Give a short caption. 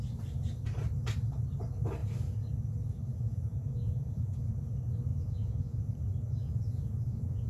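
Steady low rumble of outdoor background noise.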